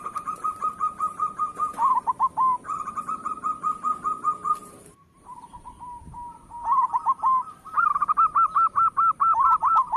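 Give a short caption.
Zebra dove (perkutut) cooing over and over.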